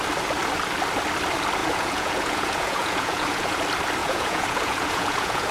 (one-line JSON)
{"title": "C. Segunda, Real Sitio de San Ildefonso, Segovia, España - Cascada del Arroyo de la Chorranca", "date": "2021-08-18 19:38:00", "description": "Sonidos del Arroyo de la Chorranca en Valsaín. El arroyo pasa por una zona rocosa en donde con el paso del tiempo, el agua ha ido esculpiendo las rocas formando unas pequeñas pocitas y cascadas a su bajada, se llega adentrándose un poco fuera de la senda entre los pinares de Valsaín. Se sitúa muy cerca de una ruta llamada Sendero de los Reales Sitios creada en el siglo XVIII por el rey Carlos III. Esta ruta llega hasta el Palacio de la Granja de San Idelfonso. Toda la zona es muy natural y preciosa. Al caer el sol... grababa lo que escuchaban mis oídos...", "latitude": "40.89", "longitude": "-4.01", "altitude": "1193", "timezone": "Europe/Madrid"}